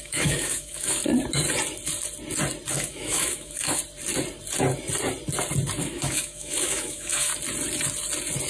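Metal fork mashing and mixing boiled potato in a ceramic baking dish: faint, repeated squishing and scraping strokes, about two or three a second, with a sharper knock near the end.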